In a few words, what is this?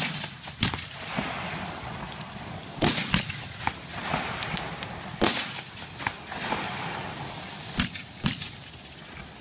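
fireworks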